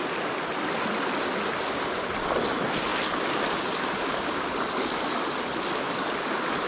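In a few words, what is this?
stream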